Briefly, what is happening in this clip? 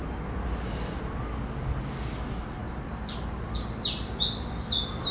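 Birds calling in short, high, falling chirps: a couple early.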